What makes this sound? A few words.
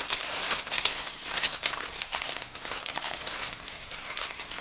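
baking paper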